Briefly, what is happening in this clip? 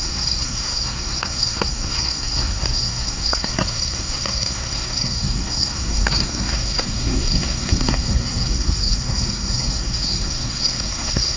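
Crickets and other night insects chirping in a fast, steady trill.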